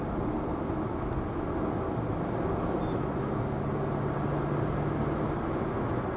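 Steady road and tyre noise with a low engine hum, heard inside the cabin of a Hyundai Venue N Line driving at highway speed.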